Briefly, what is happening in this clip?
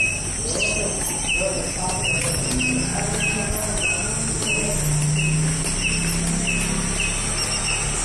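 Garden bird and insect sounds: a steady high-pitched insect drone.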